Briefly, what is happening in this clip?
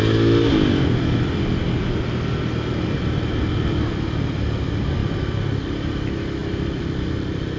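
Honda Tiger motorcycle's single-cylinder engine accelerating.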